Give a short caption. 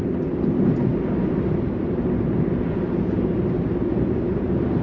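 Steady road and tyre rumble inside the cabin of a Tesla electric car cruising at speed, even and low-pitched throughout.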